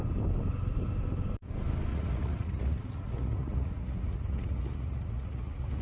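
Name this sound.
auto-rickshaw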